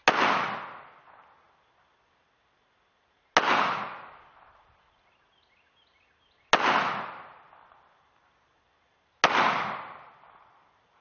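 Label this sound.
pistol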